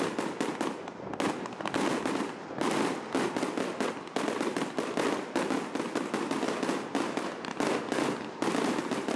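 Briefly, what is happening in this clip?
Fireworks display.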